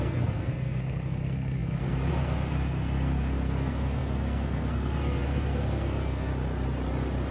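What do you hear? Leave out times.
ATV (quad bike) engine running loud and steady while riding.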